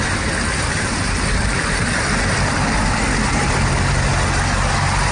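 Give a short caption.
Shallow stream water running steadily over a low step in the streambed, a continuous even rush with a faint low hum underneath.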